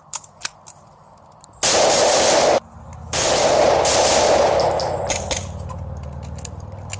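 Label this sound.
gunfire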